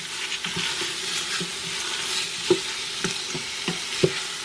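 Onion, garlic, cherry tomatoes and zucchini sizzling in the hot stainless steel inner pot of an Instant Pot on sauté, stirred with a spoon that knocks against the pot several times.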